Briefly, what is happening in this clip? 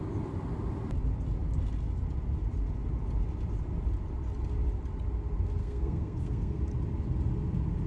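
Steady cabin rumble of a Boeing 737 MAX 8 taxiing on the ground.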